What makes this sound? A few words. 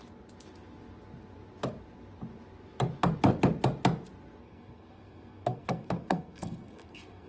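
chisel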